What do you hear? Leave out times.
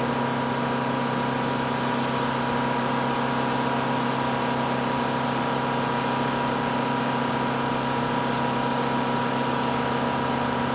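Steady mechanical engine drone with a constant, unchanging hum and no revving, as heavy machinery idles on the flight line.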